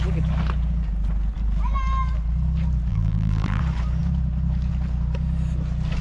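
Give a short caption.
Jeep Cherokee XJ's engine running at low revs as the 4x4 crawls over rocks and mud, a steady low rumble.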